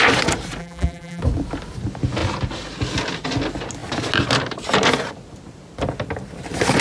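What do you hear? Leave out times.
Sheets of lined notepaper rustling and being shuffled on a desk, with knocks and scrapes of things being moved.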